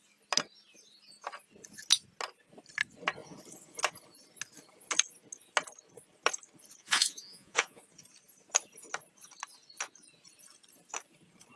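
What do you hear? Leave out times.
Dry kindling in the firebox of a wood-fired furnace as the fire is lit and built: many sharp, irregular clicks with a few light knocks.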